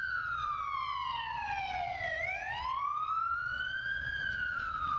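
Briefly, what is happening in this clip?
Siren on a fire-department pickup truck sounding a wail.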